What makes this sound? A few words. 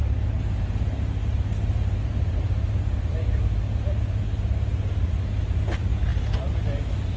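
traffic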